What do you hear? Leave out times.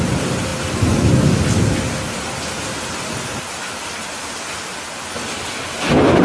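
Steady rain with thunder.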